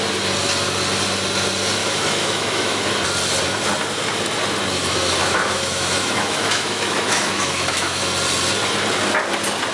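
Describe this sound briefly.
Caterpillar 328C excavator's diesel engine running under hydraulic load as its bucket breaks into a brick tower, with scattered knocks and clatter of falling brick.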